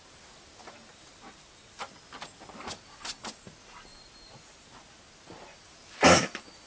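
Spruce log rounds being shifted and stacked by hand, with scattered light knocks and footsteps, and one loud thump near the end as a log is set down.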